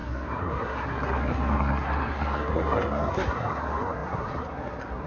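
A road vehicle passing on the street alongside, its tyre and engine noise swelling for a couple of seconds and then fading, over a steady low rumble.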